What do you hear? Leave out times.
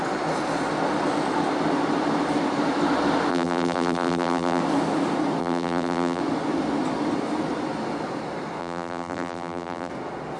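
Train running at speed, heard from inside a passenger carriage.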